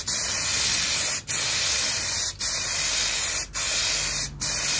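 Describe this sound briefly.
Aerosol spray-paint can hissing in short repeated bursts as brackets are painted black.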